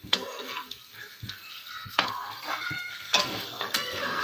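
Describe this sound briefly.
Spatula scraping and knocking against a non-stick frying pan as an egg omelette with bread fries in oil, with a light sizzle underneath.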